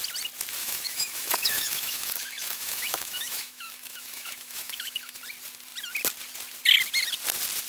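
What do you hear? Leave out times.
Cherry-tree leaves, twigs and bird netting rustling and crackling in quick, irregular bursts as a person works inside the tree, pulling the net together by hand. A few short bird chirps sound in the background.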